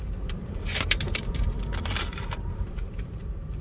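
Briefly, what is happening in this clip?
Steady low rumble of a running car heard inside the cabin, with clicks and rattles as a CD is handled and pushed into the dashboard CD player.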